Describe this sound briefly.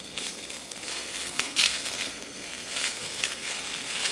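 Plastic wrap crinkling in short, irregular rustles as it is folded and pressed around a slab of dough.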